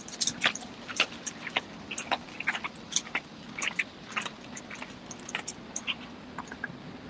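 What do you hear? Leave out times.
Small dogs' claws clicking on paving stones as they walk.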